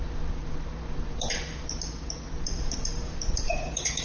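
Computer mouse buttons clicking, a quick irregular run of sharp clicks starting about one and a half seconds in, over a faint steady hum.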